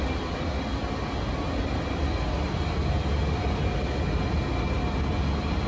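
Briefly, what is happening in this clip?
Cabin noise inside a 2006 NABI 40-LFW transit bus, its Cummins ISM inline-six diesel running with a steady low rumble and a hiss of road and body noise.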